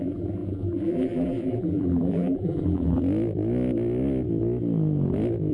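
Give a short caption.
Race quad (ATV) engine heard from a camera mounted on it, running hard on a dirt track. The pitch climbs and drops over and over as the throttle is worked through turns and jumps.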